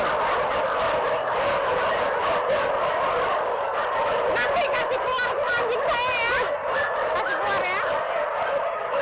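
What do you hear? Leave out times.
Many kennelled dogs barking at once, a loud, continuous din of overlapping calls with no break.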